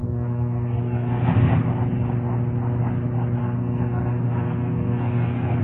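A steady hum of several fixed tones over an even rushing noise, swelling a little about one to one and a half seconds in.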